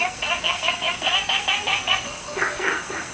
樹蛙亭, 埔里鎮 Puli Township - Frogs chirping
Frogs chirping
Zoom H2n MS+XY